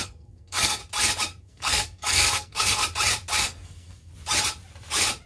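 Handheld electric tufting gun punching red yarn into backing cloth, run in about ten short bursts with brief pauses between, giving a rasping buzz each time the trigger is pulled as it follows tight curves of lettering.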